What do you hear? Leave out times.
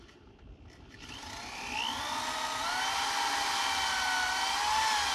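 Power drill running under load, boring into a wooden 4x4 gate post.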